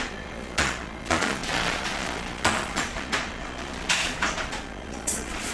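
Irregular sharp knocks and clacks, about two a second, as rock candy rope is cut and handled on a steel bench.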